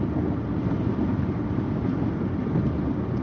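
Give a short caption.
Steady road noise inside a car's cabin at freeway speed: low tyre and engine hum.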